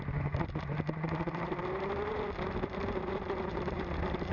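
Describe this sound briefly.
KZ2 shifter kart's MAC Minarelli 125cc two-stroke engine, heard onboard at racing speed. Its pitch climbs and drops again and again as it accelerates down straights and comes off the throttle into corners.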